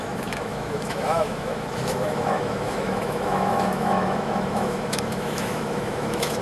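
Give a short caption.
Cummins ISX diesel of an MCI D4505 coach running at low speed, heard from inside the passenger cabin as a steady hum. Short rattles and clicks from the interior sound throughout.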